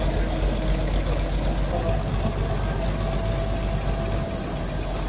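A boat's inboard engine running steadily, a constant low hum.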